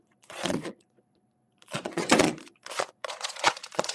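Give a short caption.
A trading card hobby box being handled and opened by hand on a table: a string of irregular knocks, scrapes and crackles as it is picked up, set down and its packaging worked open.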